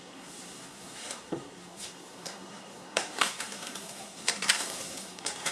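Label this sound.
bakery equipment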